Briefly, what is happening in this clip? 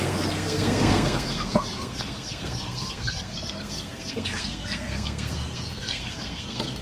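Chickens clucking over a fast, even, high-pitched chirping.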